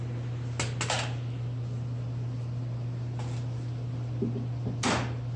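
Staple gun firing staples through pool-table felt into the wood: sharp snaps, two about a second in and three more near the end, over a steady low hum.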